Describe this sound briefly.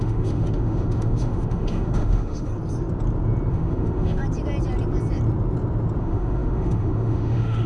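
Steady road and engine rumble heard from inside a car's cabin while driving at expressway speed.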